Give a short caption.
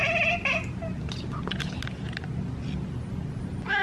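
House cat chirping at a bug on the window: a few short calls.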